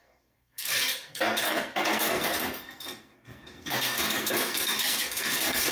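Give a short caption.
Steel trap chain and a large crunch-proof swivel clinking and rattling while fencing pliers are worked around the swivel's hook to crimp it onto a chain link.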